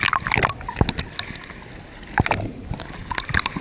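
Water sloshing and splashing against a handheld action camera held at the surface of shallow water. Short splashy bursts come twice near the start and once about two and a half seconds in, over a low watery hiss.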